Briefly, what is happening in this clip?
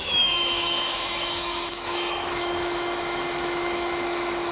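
The Bestway AlwayzAire airbed's built-in 12-volt rechargeable electric air pump starting with a rising whine, running steadily as it inflates the mattress.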